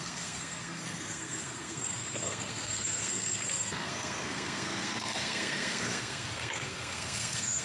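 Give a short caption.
Road traffic noise: motor vehicles running and passing, with a few sharp clicks.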